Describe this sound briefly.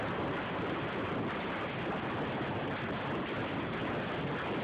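Hailstorm: hail and heavy rain pelting the ground in a loud, steady, unbroken rush.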